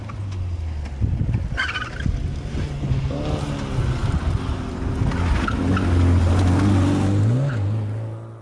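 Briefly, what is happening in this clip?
Škoda 105 rally car's engine being driven hard, its pitch rising and falling as the revs climb and drop.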